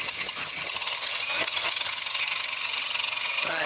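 Rapid mechanical pounding from the tent crew's work, like a jackhammer, for about the first two seconds, then easing off, over a steady high-pitched whine.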